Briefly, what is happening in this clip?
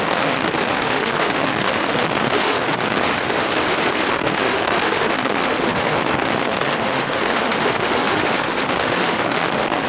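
Steady rush of wind and tyre noise from a car driving at highway speed.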